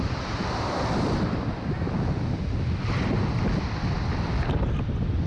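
Strong wind buffeting the microphone over surf. A brief high-pitched call bends up and down just before the end.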